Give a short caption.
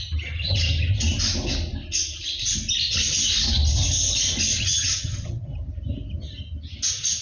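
Budgerigars chirping in a near-continuous high chatter, broken by a few short pauses, over a low rumble.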